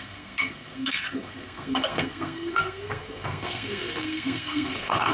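Metal spoon clinking and scraping against a small steel bowl as spice powders are stirred into a paste. A steady sizzling hiss sets in suddenly a little past halfway.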